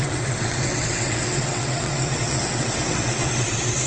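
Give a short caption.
Rice combine harvester's diesel engine and threshing gear running steadily as it cuts and threshes rice, a continuous mechanical hum.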